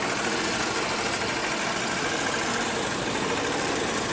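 Vyatka Elektron electric scooter's motor running with a steady, even whir.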